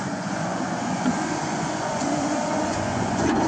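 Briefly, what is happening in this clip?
Diesel engine of a Komatsu crawler excavator running steadily under load as it digs.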